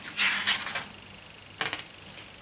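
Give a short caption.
Paper rustling as hands handle and smooth the pages of an open photobook: a few short swishes.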